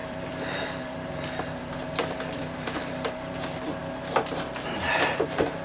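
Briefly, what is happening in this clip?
Stiff clear vinyl tubing being worked by hand onto a water-line fitting: scattered light clicks and short rubbing sounds, over a steady faint hum.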